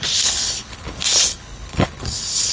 Sound effects > Objects / House appliances
Folding paper
Folding layers of paper
flatten, fold, paper